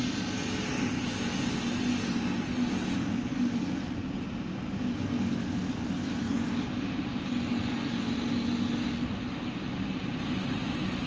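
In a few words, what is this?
polishing machine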